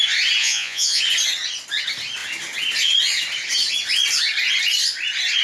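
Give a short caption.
A crowd of small caged birds in an aviary chirping and calling all at once: a dense, continuous chatter of short, high chirps.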